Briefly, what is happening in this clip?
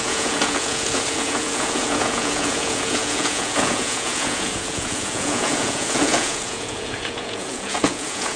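Upright vacuum cleaner running on carpet: a steady motor hum under loud rushing air, with a few sharp clicks of debris being sucked up as it works through a pile of mess.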